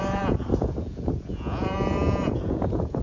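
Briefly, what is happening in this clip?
Black Angus cattle mooing.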